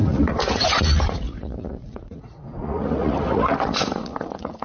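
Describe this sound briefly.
Glass shattering as a heavy ball smashes a glass panel on tiles, with several more crashes and shards clinking.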